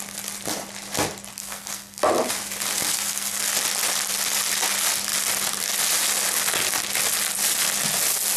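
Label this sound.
plastic packaging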